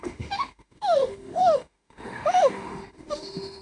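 A Dalmatian puppy gives three short whining calls about a second in, each bending up and then down in pitch.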